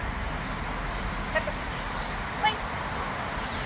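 A bluetick coonhound giving two short, high whimpers over steady outdoor background noise. The second whimper is the louder.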